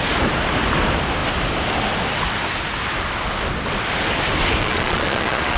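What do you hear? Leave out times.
Ocean surf washing on the beach in slow swells, with wind rumbling on the microphone.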